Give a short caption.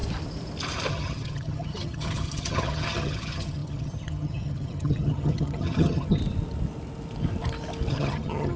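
Wind rumbling on the microphone on an open boat deck.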